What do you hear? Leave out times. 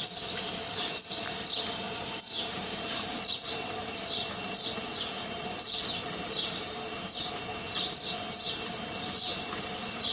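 Hand milking a cow.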